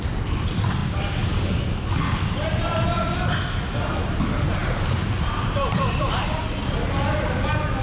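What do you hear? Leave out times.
Volleyball play in a gym: the ball is struck and hits the floor again and again at irregular intervals, among players' scattered voices over a steady low rumble.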